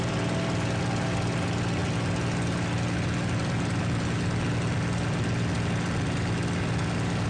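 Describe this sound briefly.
P-51 Mustang's Packard-built V-12 Merlin engine and propeller droning steadily in flight, with a heavy rush of air over the canopy, heard from inside the cockpit.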